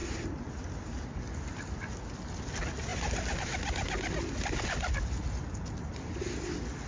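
Birds calling: soft low calls near the start and again near the end, and a louder call with higher notes about four and a half seconds in, over a steady low background noise.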